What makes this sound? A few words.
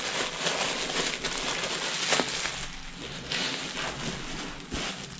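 plastic wrapping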